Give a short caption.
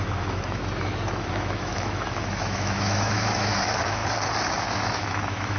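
Cars driving slowly past one after another on a gravel drive: engines running at low revs over a steady crunch and hiss of tyres rolling on loose gravel, swelling briefly as each car goes by.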